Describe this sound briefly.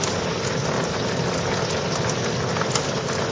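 Heavy thunderstorm rain falling steadily, a dense even hiss dotted with scattered ticks of drops.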